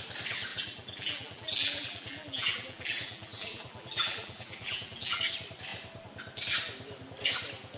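Long-tailed macaques giving short, harsh alarm calls about twice a second, a troop mobbing a python on the ground.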